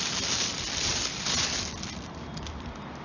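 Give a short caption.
Rustling and crinkling as a gloved hand handles the motorcycle's rear drive chain and sprocket.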